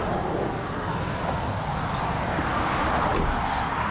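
Car driving, with steady engine and road noise and one short knock a little over three seconds in.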